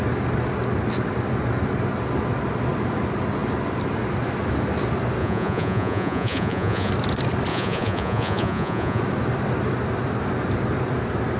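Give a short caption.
Steady low drone of a moving car heard from inside the cabin: engine and road noise.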